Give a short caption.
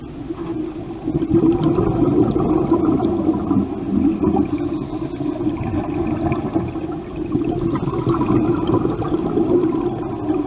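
Underwater sound of scuba divers breathing through regulators.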